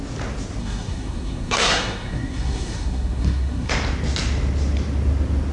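Brush and hand working at a canvas on an easel: a few sharp knocks and short scrapes, the loudest about one and a half seconds in with a faint ring after it, over a low rumble.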